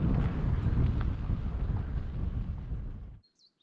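Wind buffeting the microphone and the rumble of bicycle tyres on a gravel track while riding. It cuts off suddenly about three and a half seconds in, followed by a faint high chirp.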